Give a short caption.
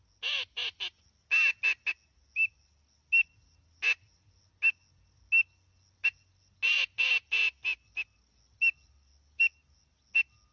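Reyoka duck call blown to imitate a teal: five runs of rapid quacking notes.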